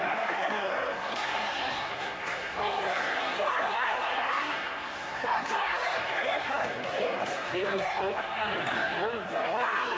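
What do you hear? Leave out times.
Spectators talking and calling out in an echoing ice arena during a youth hockey game, with scattered sharp knocks of sticks, puck and boards.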